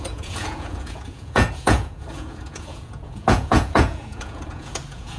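Sharp metallic knocks of a metal chuck key or bar on a wood lathe's chuck while it is tightened on a square wooden blank: two knocks about one and a half seconds in, then three quicker ones about three and a half seconds in.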